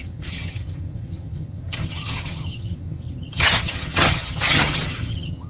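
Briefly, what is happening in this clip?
A hand blade slashing through sugarcane stalks and dry cane leaves as a field is cleared: a couple of light strokes.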